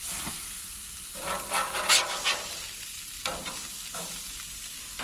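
Sea bass fillets sizzling on hot gas-grill grates, a steady high hiss, with a metal spatula scraping under the fillets as they are flipped about two seconds in.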